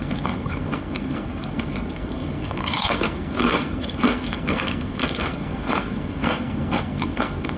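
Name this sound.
chewing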